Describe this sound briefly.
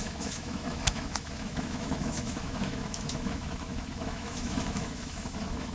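Charcoal grill fire burning in tall flames: a steady low rumble with a few scattered crackles and pops.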